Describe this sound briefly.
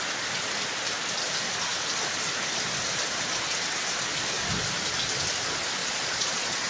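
Heavy rain pouring down steadily onto trees and foliage, an even, unbroken hiss.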